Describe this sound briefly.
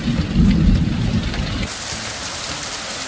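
Thunderstorm: steady heavy rain with thunder rumbling again and again.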